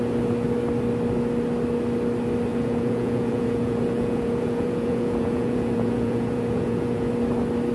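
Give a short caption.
Steady drone of running machinery aboard a ship: an unchanging hum with a fainter, higher hum above it and a hiss over both.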